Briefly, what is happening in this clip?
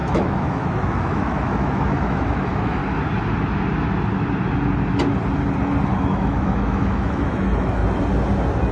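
A truck engine idling steadily.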